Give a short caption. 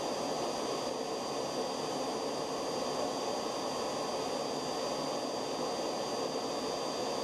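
Homemade 3D-printed model gas turbine (jet engine) running steadily: a loud, even rush of noise with a thin, high whine held steady over it.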